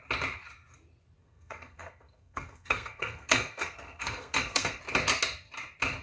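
Hand ratchet clicking in quick runs as bolts are backed out of the engine case, with a short pause about a second in.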